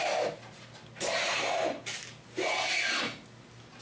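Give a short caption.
A low-angle Stanley No. 60½ block plane shaving bamboo strips held in a maple form, rough-beveling them toward a 60-degree angle.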